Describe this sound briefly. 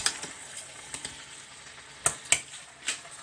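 Metal spoon stirring thick affang soup in a stainless steel pot, clinking and scraping against the pan over the low sound of the soup cooking.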